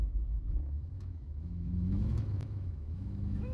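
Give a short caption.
Vauxhall Viva under way, heard from inside the cabin.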